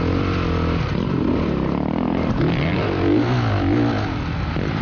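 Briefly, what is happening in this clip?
Several motocross dirt bikes racing, their engines revving up and down as the riders accelerate and shift, the engine notes overlapping.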